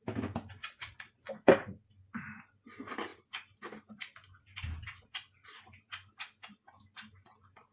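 Crispy fried snack tipped out of a glass jar onto a plate, then crunched as it is eaten: many short, irregular crisp crunches.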